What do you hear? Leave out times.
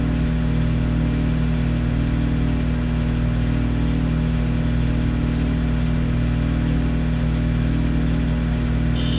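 Microwave oven running at full power: a steady, loud hum and whir from its transformer, magnetron and fan, with a faint regular pulsing underneath.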